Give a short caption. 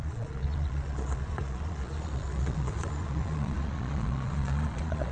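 A few light plastic clicks and handling noises as a wiring harness connector is pushed back onto its socket on the engine, over a steady low hum.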